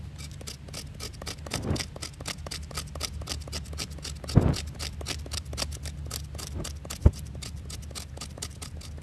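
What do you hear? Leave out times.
Knife blade scraping birch bark against a flat stone in quick repeated strokes, shaving it into fluffy fire-lighting tinder.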